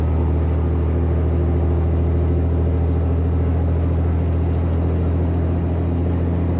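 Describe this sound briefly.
The diesel engine of an old cabover semi truck pulls steadily under a heavy load.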